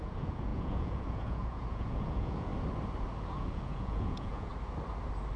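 A car driving along a road: a steady low rumble of engine and tyre noise.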